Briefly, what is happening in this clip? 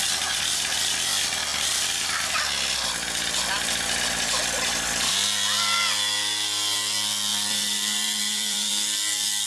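Small engine of a children's mini dirt bike running.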